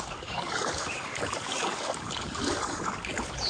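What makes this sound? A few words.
kayak paddle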